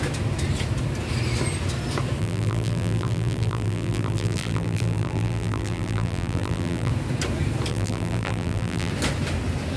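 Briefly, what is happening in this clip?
Busy street ambience: a steady low engine and traffic rumble, with frequent sharp clicks and clatters scattered through it.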